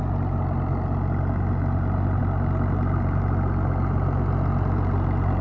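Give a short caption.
Deutz-Fahr Agrolux 50 tractor's diesel engine running steadily under load as it drives a rotavator through wet paddy soil.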